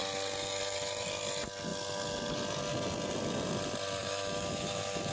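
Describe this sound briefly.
Small engine of a motorized backpack power sprayer running steadily at a constant speed while it pumps spray mist from the lance.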